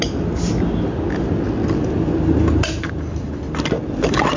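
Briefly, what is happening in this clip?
Scattered clicks and scrapes of a thin metal rod prying at an LED bulb's plastic housing and circuit board to lever the board out, over a steady low background noise.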